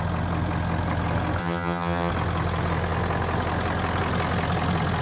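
Ford F-250's 7.3-litre V8 diesel idling steadily, a constant low hum with an even diesel clatter.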